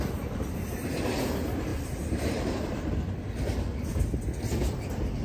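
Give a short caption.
A train rolling past: a steady, loud rumble with a rapid clickety-clack of wheels over the rail joints, running on without a break.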